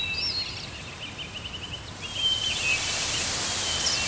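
Birds chirping, with a short rapid trill, then about two seconds in a steady rush of water from a waterfall sets in and carries on under the last few calls.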